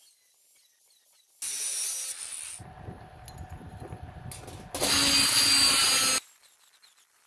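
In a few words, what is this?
angle grinder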